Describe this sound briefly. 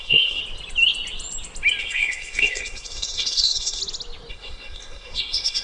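Birds singing: a run of repeated short chirps.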